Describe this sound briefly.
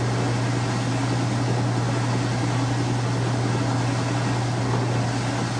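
Kenmore 800 Series top-load washer running with a steady low hum.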